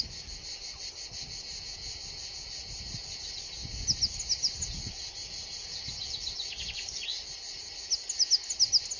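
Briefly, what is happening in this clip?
Steady high-pitched insect trilling.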